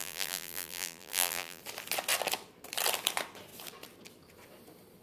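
Trading-card pack wrapper crinkling as it is handled and opened, in a run of crackly bursts over the first three seconds or so, a quieter stretch, then more rustling near the end.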